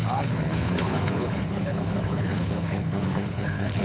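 Compact demolition derby cars' engines running hard under load as the cars push against each other, a steady, fairly level low drone.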